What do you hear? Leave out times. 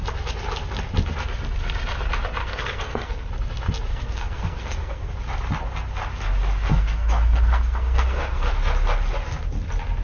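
A dry, crunchy debris mix being sprinkled onto a shag rug: a steady patter of many small ticks as the bits land.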